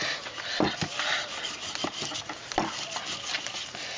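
Wooden rolling pin rolling out thin dough on a floured tabletop: a soft rubbing hiss as it passes over the sheet, with two sharp knocks, about a second in and again near three seconds.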